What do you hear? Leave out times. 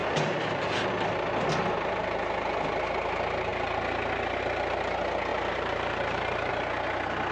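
Tractor engine running steadily, its pitch shifting a few times as the engine speed changes.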